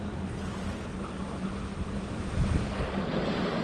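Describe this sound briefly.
Wind buffeting the microphone over the steady wash of surf, with a faint steady low hum underneath.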